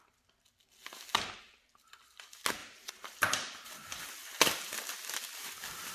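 Plastic bubble wrap crinkling and rustling as it is pulled open by hand from around a phone. A few sharp crackles come apart after the first second, then the rustling runs on continuously through the second half.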